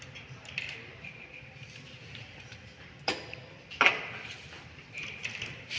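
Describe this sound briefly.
Scattered light clicks of plastic chess pieces set down on the board and a chess clock being pressed, with two sharper knocks close together later on, over a low steady hum.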